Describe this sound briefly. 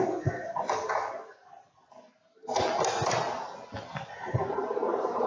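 Clicks, taps and scraping from a resistance wire and the brass terminal screws of a meter bridge being handled as the wire is fastened into one of the bridge's gaps.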